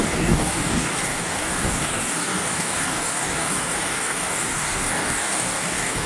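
Steady rain falling in a thunderstorm, with a few low rumbles during the first second.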